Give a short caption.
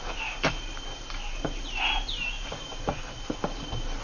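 Rainforest insects drone steadily in two high continuous tones, while scattered knocks and scuffs come from a person climbing over rocks into a cave mouth.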